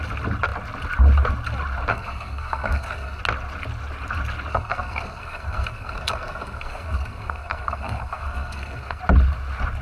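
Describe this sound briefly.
Water rushing and splashing along the bow of a racing kayak under way, with a steady low rumble of wind on the microphone and scattered small clicks.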